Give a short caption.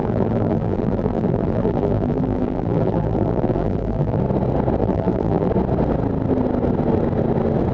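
Single-engine light aircraft's piston engine and propeller droning steadily, heard from inside the cockpit.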